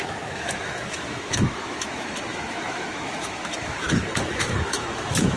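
Footsteps on a dirt and leaf-litter path through brush, with leaves and twigs brushing and crunching. A single thump about one and a half seconds in, then a quick run of steps and crunches in the last two seconds, over steady background noise.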